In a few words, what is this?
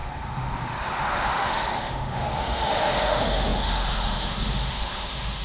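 car tyres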